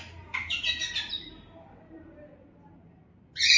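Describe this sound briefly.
Common myna calling: a few clicks and chattering notes.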